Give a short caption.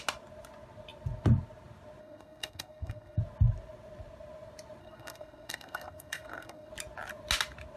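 Rubber bands being stretched around a smartphone and snapping against its body to hold the newly fitted screen in place: irregular sharp snaps and clicks.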